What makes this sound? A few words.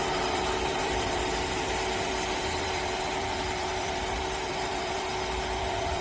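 RC truck sound module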